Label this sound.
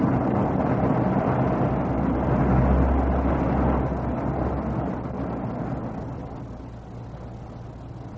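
rain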